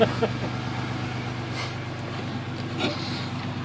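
A car engine idling steadily, running again after its fuel pump was replaced. A few light clicks come at the start and one about three seconds in.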